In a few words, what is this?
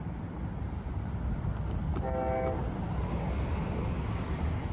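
crossing bell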